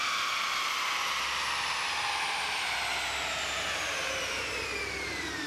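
A car winding down after a high-rev run: a whine that falls smoothly and steadily in pitch, over a low rumble that grows stronger about halfway through.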